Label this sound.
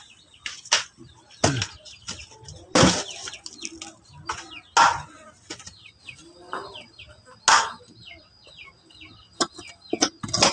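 hammer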